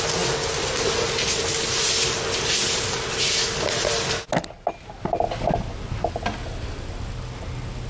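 Room tone with a steady faint hum. About halfway through there is a sharp click, the background suddenly drops quieter, and a few short taps and knocks follow over the next two seconds.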